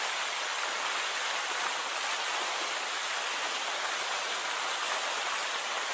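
Steady hiss of heavy rain falling, even and unbroken.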